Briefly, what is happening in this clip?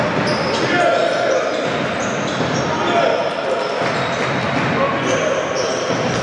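Live basketball game sound in a large hall: the ball dribbling on the hardwood court and sneakers squeaking as players move, over the steady murmur of indistinct voices from players and crowd.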